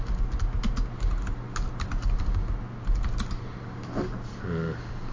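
Typing on a computer keyboard: irregular key clicks for about four seconds, thinning out after that.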